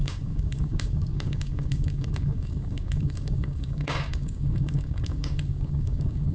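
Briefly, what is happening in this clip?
Wood campfire crackling: a steady low rumble of burning under constant small snaps and pops, with three louder pops spread through.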